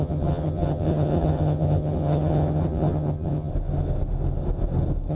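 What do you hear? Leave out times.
Car driving along a road: a steady engine drone with tyre and road noise, its pitch shifting a little with speed.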